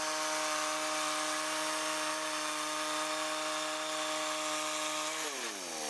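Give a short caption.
Small gasoline engine of a Woodland Mills portable bandsaw sawmill running while the band blade cuts a log.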